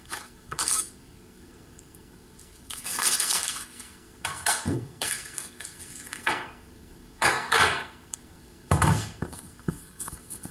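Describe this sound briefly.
Foil butter wrapper crinkling and rustling in irregular bursts as butter is scraped out of it with a knife, with a few dull knocks of the glass baking dish.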